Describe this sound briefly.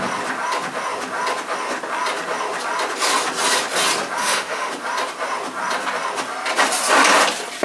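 Small home inkjet printer printing: a steady mechanical rasping whir from the carriage and paper feed, broken by scattered sharp clicks.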